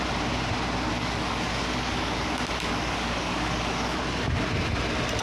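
Light metallic clicks as .22 rimfire cartridges are dropped one at a time through the loading port into a Remington 550's tubular magazine. Louder handling knocks come near the end, and a steady hiss runs underneath.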